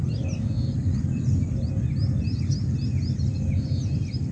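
Small birds chirping in quick, repeated short notes over a steady low outdoor rumble.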